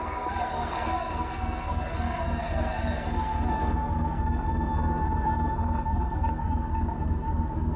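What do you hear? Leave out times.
Film score.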